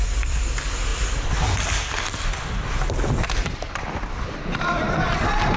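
Ice hockey skates scraping and carving on the ice, with sharp clacks of sticks and puck from about one and a half seconds in. A low rumble of wind on the microphone runs under it.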